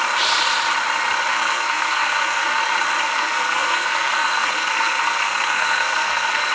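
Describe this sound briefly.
Steady, unchanging running noise of a train.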